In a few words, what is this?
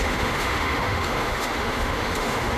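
handling knocks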